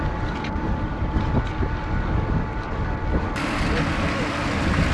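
Wind buffeting the microphone and rolling rumble from a cargo e-bike riding along a paved path, with a faint steady whine over the first few seconds.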